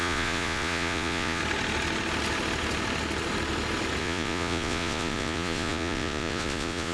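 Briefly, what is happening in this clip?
Tractor engines running steadily under load: a small vintage tractor, chained in front, helps a larger tractor pull a potato harvester through the soil.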